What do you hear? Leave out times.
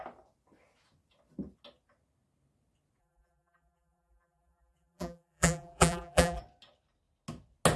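Hammer striking a screwdriver to knock back the metal crimp tabs holding the motor can onto a motorcycle ABS pump unit clamped in a vise. The strikes come in bursts of several quick blows, some with a short metallic ring.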